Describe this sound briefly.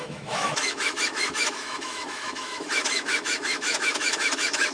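HP OfficeJet Pro 9019 inkjet printer printing its print-head alignment page.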